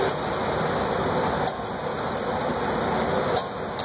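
Glassblowing lathe running with a steady whir, cutting off suddenly near the end, with a few light clinks.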